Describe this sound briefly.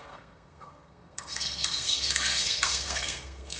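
A metal spoon scrapes thick green chutney paste out of a stainless-steel mixer-grinder jar into a bowl.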